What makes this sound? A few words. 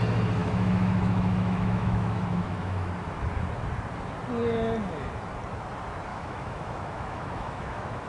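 engine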